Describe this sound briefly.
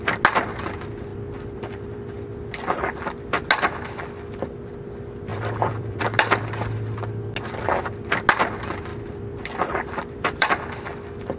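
Fastpitch softball bat striking tossed softballs in hard-slap swings.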